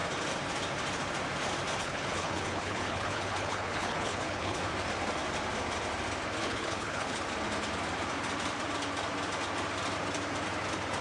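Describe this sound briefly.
Tank's 38.8-litre V12 diesel engine running steadily, its tone shifting a few times. The owner thinks a few cylinders are not firing, from lack of compression or from the injectors or fuel pump.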